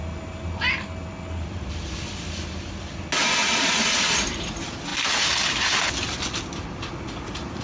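A house cat gives a short squawking meow about half a second in. A loud, even rush of noise follows for about a second, then a second, more uneven burst of noise.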